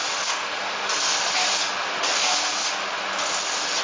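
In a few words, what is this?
hiss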